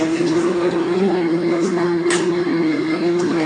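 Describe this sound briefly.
Washbasin tap running a thin stream of water into the sink basin.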